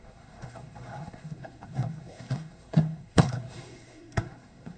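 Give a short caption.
Screwdriver and hands working on a blower room heater's sheet-metal casing, making scattered clicks, taps and small metal knocks.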